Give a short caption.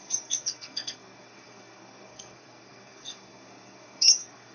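Short, high bird chirps, some single and some in quick runs of three or four, over a low steady hum.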